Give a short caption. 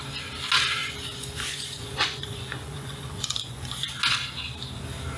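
Scattered small clicks and crackles of a film capacitor being wiggled and pulled out of an old circuit board by hand.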